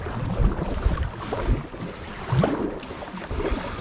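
Kayak paddle strokes: water splashing and dripping off the paddle blades and running along the kayak's hull, with wind rumbling on the microphone. The splashing swells twice, about half a second in and again past the middle.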